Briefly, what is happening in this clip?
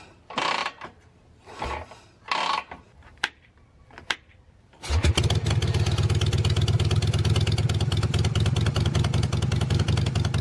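Harley-Davidson Shovelhead V-twin engine being started: a few short bursts first.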